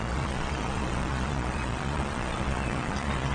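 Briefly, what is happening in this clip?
Outdoor park ambience.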